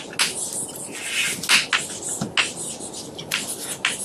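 Chalk writing on a chalkboard: a series of sharp taps as the chalk strikes the board, the loudest a little before two seconds in, just after a short scratching stroke.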